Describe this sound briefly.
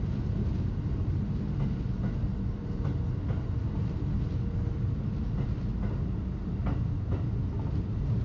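Commuter train on the Keikyu Main Line running through the station with a continuous heavy rumble, its wheels clicking over rail joints.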